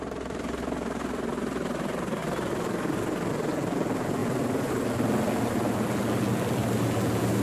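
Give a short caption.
Helicopter on the tarmac with its rotors turning and engines running.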